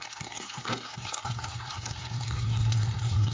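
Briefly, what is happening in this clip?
Egg and brinjal curry bubbling in a pan, a dense crackle of small pops in the thick gravy.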